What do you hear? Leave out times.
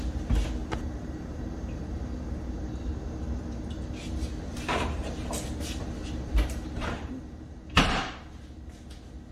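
Scattered knocks and clatters of cooking things being handled at an electric stove, such as a plastic oil jug, bottles and a small saucepan, over a steady low hum.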